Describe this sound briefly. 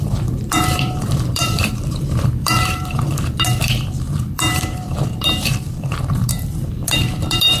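Serving spoon knocking against a glass salad bowl while tossing a vegetable salad: about a dozen irregular clinks, each with a short glassy ring.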